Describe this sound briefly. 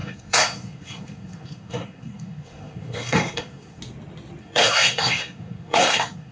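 Metal spoon clinking and scraping against a ceramic bowl while mixing a salad: irregular sharp clinks, a few of them running into short scrapes.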